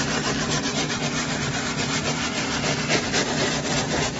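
Horsehair brush scrubbing rapidly back and forth over a leather car seat, a continuous scratchy brushing. It is working cleaner and steam into heavily soiled leather to break up the oily buildup.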